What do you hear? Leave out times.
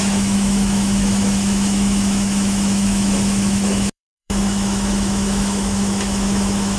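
Oil sizzling and bubbling in a commercial deep fryer as breaded chicken cordon bleu fries, over a steady low hum.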